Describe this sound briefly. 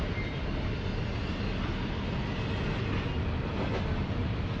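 Cars of a double-stack intermodal freight train rolling past at speed: a loud, steady rumble of steel wheels on rail.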